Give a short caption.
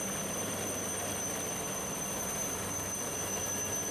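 Several HAL Chetak helicopters running together: a high, steady turbine whine over a dense rushing noise of rotors, loud and unchanging.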